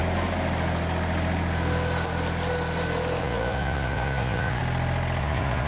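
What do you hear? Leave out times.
Engine of a compact tractor-mounted forklift running steadily, with a high whine that comes and goes.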